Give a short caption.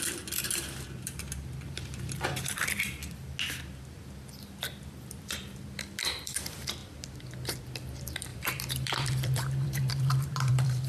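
Slime being squeezed and worked by hand in a glass dish: wet, sticky clicks and crackling pops that come in scattered clusters.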